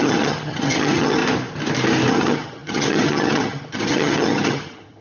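Victor manual adding machine being hand-cranked about five times, roughly one pull a second, each stroke a loud mechanical clatter of gears, levers and print mechanism with sharp clicks. The repeated cranks are running a multiplication by repeated addition.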